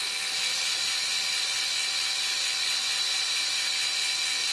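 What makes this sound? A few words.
milling machine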